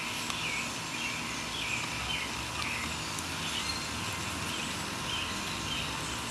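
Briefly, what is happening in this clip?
Outdoor ambience.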